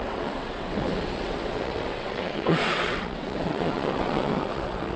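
Surf washing against a rocky shore, with wind buffeting the microphone; a brief louder rush of water about three seconds in.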